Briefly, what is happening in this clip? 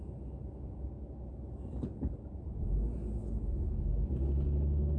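Low road and engine rumble of a car driving, picked up by a dash camera inside the cabin.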